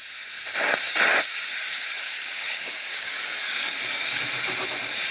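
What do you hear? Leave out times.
Oxygen and MAP gas torch flame hissing steadily into a crucible as it melts sterling silver scrap.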